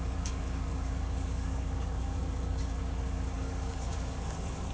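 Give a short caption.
Fishing boat's engine idling with a steady low hum.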